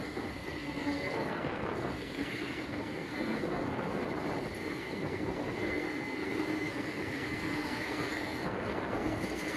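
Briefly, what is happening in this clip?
Freight train of tank wagons hauled by a class 186 Bombardier TRAXX electric locomotive passing.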